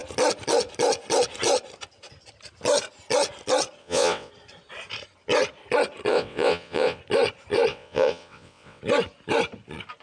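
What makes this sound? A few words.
dog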